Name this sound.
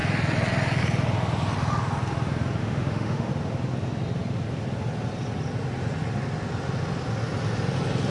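road vehicle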